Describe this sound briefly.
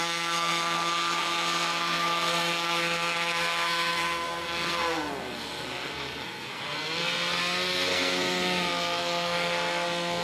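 An RC airboat's NTM PropDrive 50-60 brushless motor spins an APC 7x8 air propeller with a steady high-pitched drone.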